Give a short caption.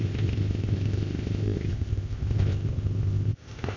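An engine running steadily, low and muffled, its pitch wavering slightly.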